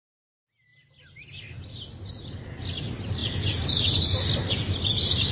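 Several small birds chirping over a faint low rumble, fading in from silence about a second in and stopping abruptly near the end.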